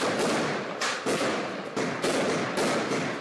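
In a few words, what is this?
firework cake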